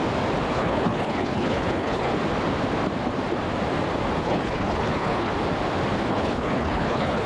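Loud, steady rushing of fast river current.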